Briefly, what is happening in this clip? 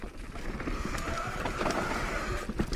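Mountain bike descending a rough bike-park trail: tyres rolling over dirt and rocks, with frequent knocks and rattles from the bike over a steady low rumble.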